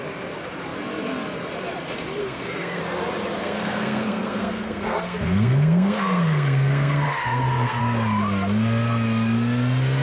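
Lada saloon rally car's four-cylinder engine coming up under power, revving sharply up and back down a little past halfway as it takes a tight turn. It then pulls away at a steady pitch, with a short tyre squeal about two-thirds of the way in.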